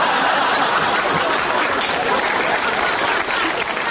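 Canned crowd applause: dense, even clapping that eases off slightly near the end.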